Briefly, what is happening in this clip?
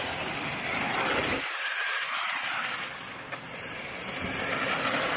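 Radio-controlled touring cars racing, their motors whining high and sweeping up and down in pitch several times as they speed up and slow through the corners, over steady background noise.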